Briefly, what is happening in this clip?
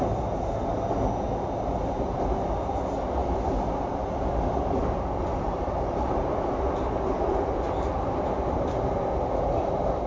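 Electric commuter train running, heard from inside the car: a steady rumble of wheels and track.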